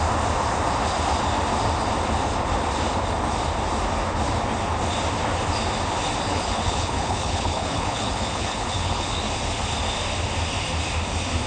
interior underground subway metro train several stations
interior, station, train, tunnel, light-rail, arrives, travel, travelling, underground, arrive, departing, departs, arrival, leaves, leaving, subway, field-recording, metro